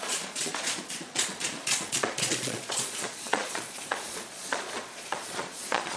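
Footsteps on a hardwood floor and stairs: quick, sharp clicks from a dog's claws on the wood. From about two seconds in, these give way to slower, heavier treads about every half second.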